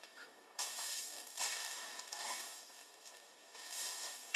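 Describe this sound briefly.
Egg sizzling in a frying pan while a slotted spatula scrapes and taps against the pan to turn it.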